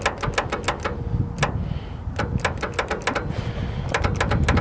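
Rapid, irregular electrical clicking from the starting circuit of an Allis-Chalmers 5050 tractor fed by a jump box, with a short break a second or two in.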